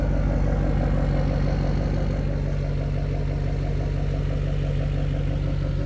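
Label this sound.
diesel engine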